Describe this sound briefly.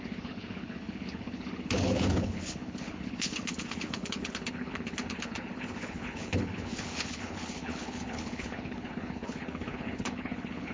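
An engine idling steadily in the background. Over it, plastic syrup bottles and a plastic cup are handled.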